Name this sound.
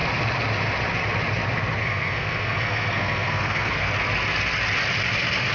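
locomotive engine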